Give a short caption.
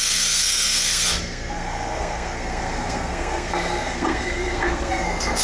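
Haas EC-630 horizontal machining center's tool changer area.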